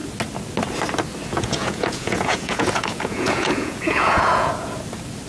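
Quick, irregular clicks and taps of small plastic Littlest Pet Shop figurines being handled and set down on a table, then a short breathy rush about four seconds in.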